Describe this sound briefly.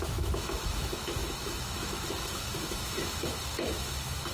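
Scattered light clicks and ticks of a Phillips screwdriver and hands working the screws out of a plastic taillight housing.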